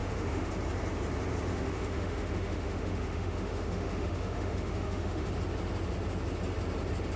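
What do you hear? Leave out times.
Alsthom diesel-electric locomotive No. 4121 idling: a steady, loud, low engine rumble with no change in speed.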